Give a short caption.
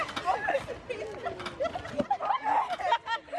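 Several children's voices laughing, squealing and calling out over one another in high, excited bursts.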